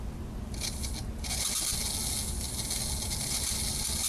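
Small open-frame DC motor of a vintage G12 model locomotive spinning under power from hand-held test leads: a high, hissing whir that starts about a second in and stops near the end, with a few sharp crackling clicks as the leads make and break contact. The motor runs when powered this way, so the motor itself works.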